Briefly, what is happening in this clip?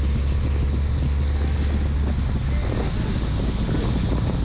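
Wind rushing over a microphone on the outside of a moving car, over a steady low rumble from the car driving on a wet road.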